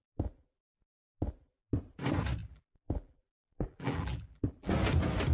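A series of sudden bangs, about seven, several trailing into a short rumble, each separated by dead silence.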